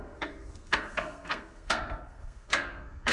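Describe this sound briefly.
A hammer striking metal, about ten irregular blows, each ringing briefly.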